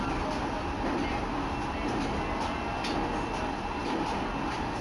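Mito Line train running along the track: a steady rumble with faint clicks about once a second.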